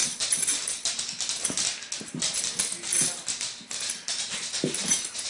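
Beagle making several brief, low play noises while scuffling with a kitten on a fleece blanket, over a steady rustle of the blanket.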